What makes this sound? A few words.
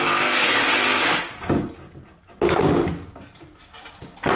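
jigsaw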